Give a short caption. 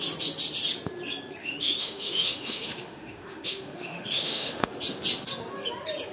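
Small birds chirping over and over in quick, irregular runs of high notes.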